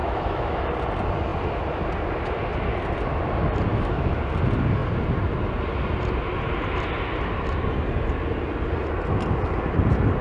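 Jet engine noise from an Airbus A321-211's CFM56 turbofans as the airliner rolls along the runway for takeoff. It is a steady, dense rushing sound with a deep rumble underneath, growing a little louder about a third of the way in and rumbling more strongly near the end.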